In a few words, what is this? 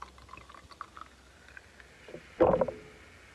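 pouring fizzy drink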